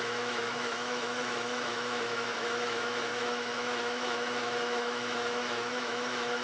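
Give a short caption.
Ninja Foodi Hot & Cold Blender blending eggnog on its smoothie program.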